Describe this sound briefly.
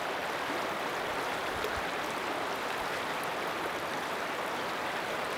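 Fast-flowing river water rushing steadily past rocks in the current.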